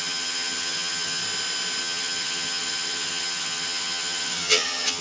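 Electric drill running at a steady whine while drilling 3 mm rivet holes through a steel backing plate. The drill stops about four and a half seconds in, followed by a few sharp clicks.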